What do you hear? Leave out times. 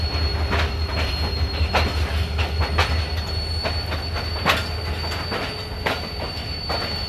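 Coaches of the departing Shah Latif Express rolling through the station yard's points and curves, heard from an open coach window: a steady high wheel squeal runs over frequent clacks of wheels over rail joints and points.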